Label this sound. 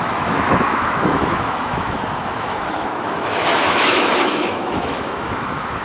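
road traffic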